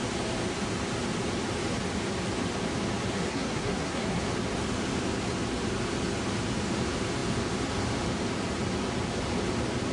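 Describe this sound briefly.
Waterfall rushing through a narrow rock gorge: a steady, loud rush of white water pouring and churning among the rocks.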